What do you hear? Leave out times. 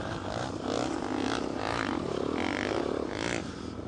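Suzuki DR-Z400S single-cylinder four-stroke engine revving up and down over and over while riding through loose sand. There are knocks and rattles from the bike over bumps.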